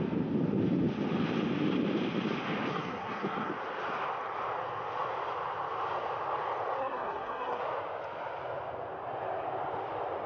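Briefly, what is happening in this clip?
Airbus A320 jet engines running loudly as the airliner rolls down the runway just after touching down.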